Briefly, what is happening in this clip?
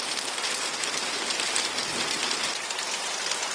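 Heavy thunderstorm rain falling steadily into puddles and onto pavement, a dense hiss.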